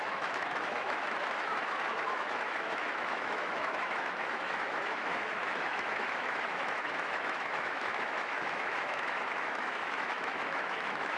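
Steady applause, many hands clapping evenly without a break.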